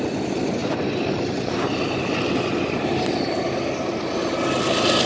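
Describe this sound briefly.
Steady outdoor rumble of a freight train rolling across a railway trestle, blended with street traffic.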